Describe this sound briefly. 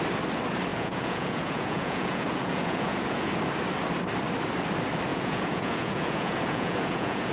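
Whitewater rapids pouring through a steep rocky creek drop: a steady, even rush of water.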